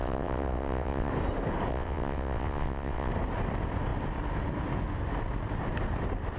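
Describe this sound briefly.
1984 Honda XL600R's single-cylinder four-stroke engine running at a steady cruise, mixed with wind rush on the chest-mounted camera.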